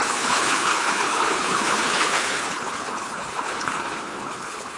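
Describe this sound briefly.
Ocean surf: waves breaking and washing up the shore.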